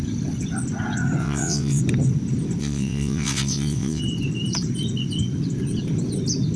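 Outdoor ambience: a steady low rumble with small birds chirping throughout. A rooster crows faintly about a second in, and there are a few light clicks.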